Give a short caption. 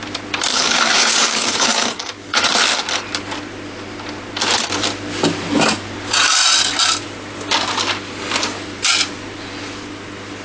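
Empty brass rifle cartridge cases clinking and jingling as a hand stirs through a tub full of them.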